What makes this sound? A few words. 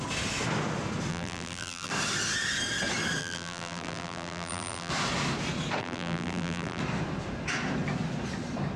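railroad car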